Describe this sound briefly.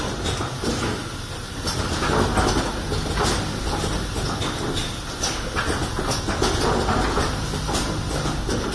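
Automatic rapid test kit assembly machine running.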